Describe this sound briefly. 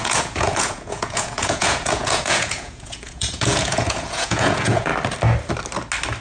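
Scissors cutting into a stiff plastic clamshell blister pack, with clicking and crackling of the plastic as it is handled and snipped.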